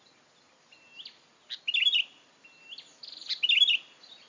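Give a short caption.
Sooty-headed bulbuls calling: short bright chirping notes repeat throughout.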